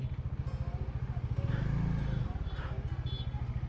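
Kawasaki Z900's inline-four engine with a loud exhaust, running at low revs in an even pulsing beat as the bike creeps along, swelling briefly about two seconds in.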